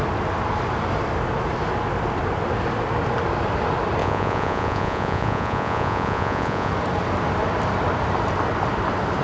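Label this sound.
jet engine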